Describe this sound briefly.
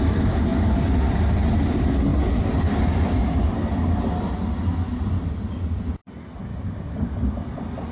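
City tram passing close by.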